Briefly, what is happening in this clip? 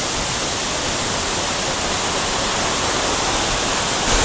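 Waterfall pouring: a steady, dense rush of falling water.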